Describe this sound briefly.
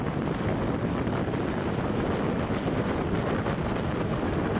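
Wind rushing over a phone's microphone while moving, a steady loud rumbling rush without let-up.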